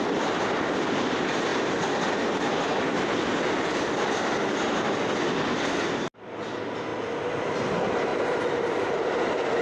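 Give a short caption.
New York City Subway trains running through the station.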